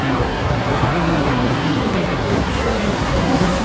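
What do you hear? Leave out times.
Loud, steady rush of flowing water close to the microphone.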